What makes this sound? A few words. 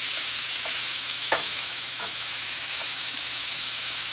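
frying vegetables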